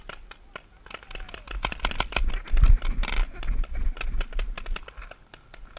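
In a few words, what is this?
paintball marker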